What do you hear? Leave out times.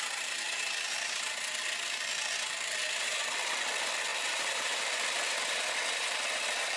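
Battery-operated Thunder Robot toy walking.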